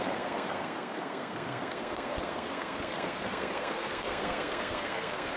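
Shallow river rapids rushing over rocks: a steady, even rush of fast-flowing water.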